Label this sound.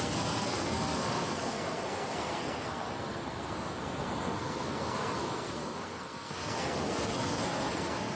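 ocean waves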